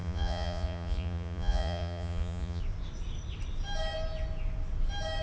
Mysterious bunker signal tone with passing mice, Headlands CA
I went to record a mysterious sound in a locked bunker and found some mice live inside
Marin, California, United States of America